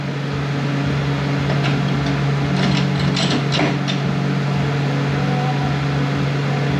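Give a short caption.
A few scattered light metallic clicks as parts of a Ford 10R80 automatic transmission's gear train are handled and seated by hand inside the case, over a steady low hum.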